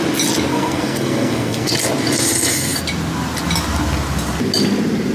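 Chopsticks and a spoon clinking against a ceramic bowl as noodles are stirred and lifted, a few light irregular clicks.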